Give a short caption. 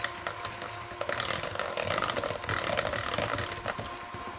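Cordless electric hand mixer running steadily, its beaters whirring through cheesecake filling and clicking against the plastic mixing bowl.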